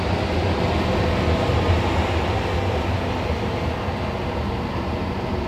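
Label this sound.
diesel locomotive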